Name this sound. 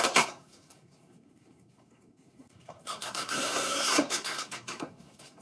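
impact driver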